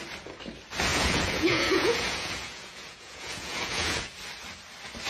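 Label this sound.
plastic bag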